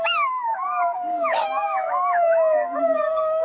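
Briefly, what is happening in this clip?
A group of wolf pups howling together: many overlapping, wavering howls, with short yips and yelps mixed through the chorus.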